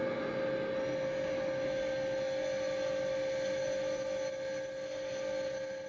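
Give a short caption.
Benchtop drill press running with a steady motor hum while its twist bit drills into a metal flat bar. The cutting grows louder.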